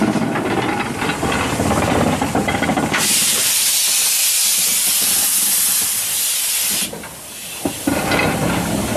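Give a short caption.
Small 0-4-0 saddle tank steam locomotive working past, with exhaust chuffs and knocks from the motion.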